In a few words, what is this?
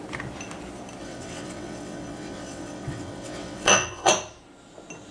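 ramekin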